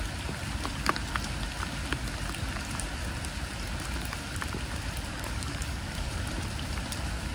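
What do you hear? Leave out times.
Steady rain falling on a lake's surface: an even hiss with scattered sharp ticks of single drops at irregular moments, over a low steady rumble.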